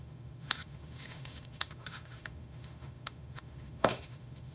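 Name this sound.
pipette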